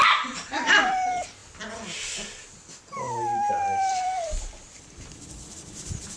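Jack Russell Terrier puppies yipping and whining at play: sharp yips near the start, then high whines that slide down in pitch, a short one about half a second in and a longer one about two and a half seconds in.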